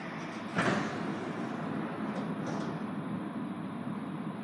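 Rubber-tyred Montreal metro Azur train heard from inside the car, running steadily as it pulls out of a station, with a sharp thump about half a second in after which the running noise is a little louder.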